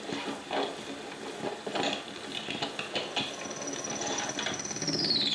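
A school satchel being packed: a run of irregular knocks, rubs and clicks as things go into it. From about halfway a high whistle sets in, holds, then glides steadily down in pitch near the end.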